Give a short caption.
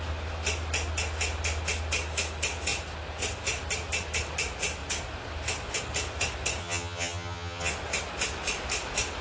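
Blacksmith's hand hammer forging thin-walled steel pipe on an anvil.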